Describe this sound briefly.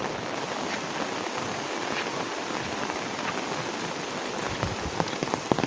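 Steady rain falling on leaves and a paved path, an even hiss full of small drop ticks.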